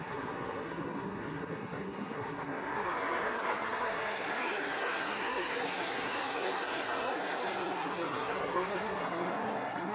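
Jet noise from a formation of Aermacchi MB-339 jets, each with a single Rolls-Royce Viper turbojet, flying past. The noise grows louder about three seconds in and stays loud, with a slowly sweeping whoosh as the jets pass.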